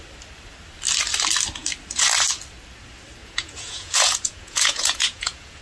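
Small plastic sachets of diamond-painting drills crinkling as they are handled, in two short rustles, followed by a few sharp clicks.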